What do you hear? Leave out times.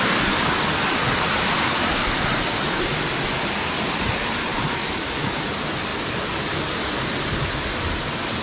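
Brook water rushing steadily over rocks under a footbridge.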